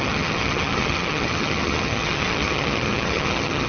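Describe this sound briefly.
Several tractor diesel engines running steadily together, driving rotavators.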